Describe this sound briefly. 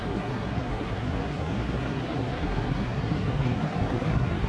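Automatic tunnel car wash heard from inside the car's cabin: a steady rush of water spray and wash machinery on the body and glass.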